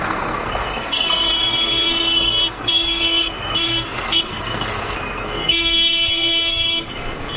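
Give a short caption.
Horns honking in repeated long blasts over the running diesel engines of a column of tractors driving slowly past.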